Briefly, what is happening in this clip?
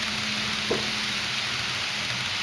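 N gauge model Shinkansen train running on its track.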